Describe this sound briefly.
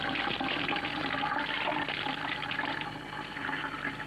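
Water running and splashing, an irregular rushing noise that swells and eases.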